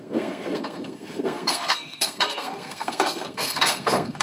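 Steel pipe bars of a cattle crush clanking and knocking, a string of sharp irregular metal knocks, some ringing briefly, as a bull is held inside.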